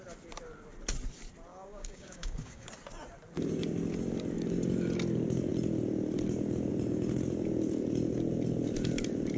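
Sharp knocks of steel climbing spikes striking and pulling out of tree bark during a descent. About three seconds in, a small engine suddenly starts up loud and keeps running at a steady speed.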